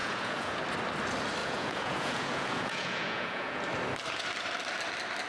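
Ice hockey skates scraping and carving across the rink ice, with sharp clacks of sticks on the puck; a louder crack about three seconds in and another about four seconds in, as a shot is taken.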